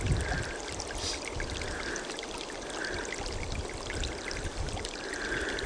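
Water trickling softly, with a gurgle recurring about once a second, over a low rumble of wind on the microphone.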